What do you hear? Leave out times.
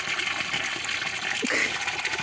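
A steady stream of water from a hose pouring and splashing into a shallow plastic kiddie pool where a mallard drake sits.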